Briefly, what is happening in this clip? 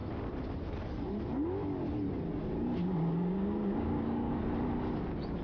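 Off-road race car engine at full load, its pitch climbing and dropping again and again as the driver accelerates, shifts and lifts off along a dirt track, over a steady rush of wind and road noise.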